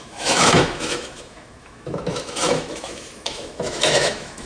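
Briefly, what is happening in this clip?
Steel flat pry bar levered against a wooden shim to pry painted window trim off the frame: wood scraping and creaking with clinks of the metal bar, in three bursts.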